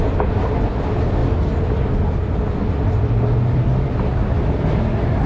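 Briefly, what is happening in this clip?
Street traffic: a steady low vehicle engine hum over continuous road noise, with a few faint clicks.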